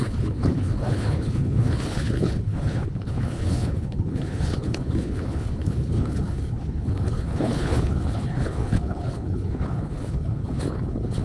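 Rustling and shuffling as a backpack and bedding are moved about inside a silnylon tent, over a steady low rumble.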